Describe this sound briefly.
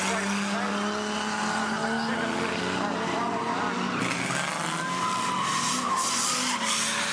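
Several banger-racing cars running hard on a tarmac oval, their engines revving up and down, with tyres skidding and squealing as the cars slide and spin.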